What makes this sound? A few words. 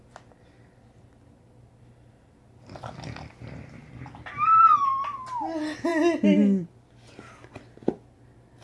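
baby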